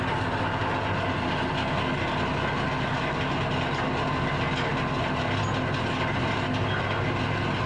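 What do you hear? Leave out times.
Heavy crane-barge machinery running steadily while steel I-beams are pulled, a loud, dense mechanical rattle over a low engine hum. It starts abruptly and holds an even level, with the hum swelling a little now and then.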